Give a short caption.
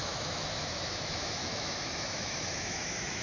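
River water rushing over shallow rocky cascades: a steady, even rushing.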